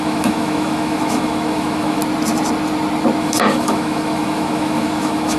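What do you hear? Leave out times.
Clarke Woodworker scroll saw motor running with a steady hum, not under cut.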